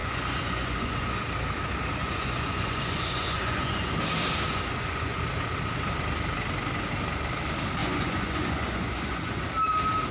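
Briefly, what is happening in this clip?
Heavy diesel tractor-trailer engines running as the trucks manoeuvre slowly, over a steady high-pitched whine.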